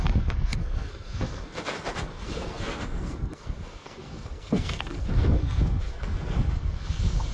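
Wind buffeting the microphone in a low, uneven rumble, with scattered rustles and light knocks from fly line and rod being handled.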